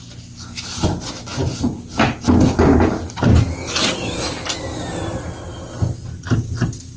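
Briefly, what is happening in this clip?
Clunks, knocks and rattles of a 2016–2020 Kia Sorento's hood and hood latch being worked by hand as the hood is released and raised.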